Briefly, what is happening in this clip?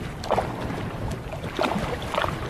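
Small waves lapping and slapping against something solid, a hull or pilings.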